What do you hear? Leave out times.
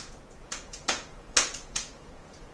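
Pencil tip tapping on paper against a hard desk as small marks are drawn: a few scattered sharp clicks.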